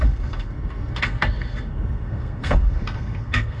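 Several sharp metallic clicks and clunks from a breaker bar and engine rotation adapter as the crankshaft of a long-seized Mercruiser 4.3 V6 is turned slowly by hand, over a steady low rumble.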